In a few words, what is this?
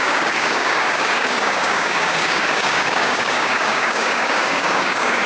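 audience applause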